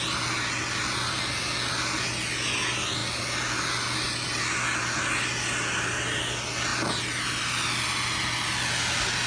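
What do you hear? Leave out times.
Handheld butane torch flame hissing steadily as it is passed over wet acrylic pour paint to pop air bubbles.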